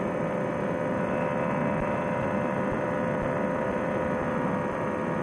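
Paramotor engine and propeller running steadily at cruise power: a constant drone with a steady hum, picked up muffled and thin through the pilot's Bluetooth headset microphone.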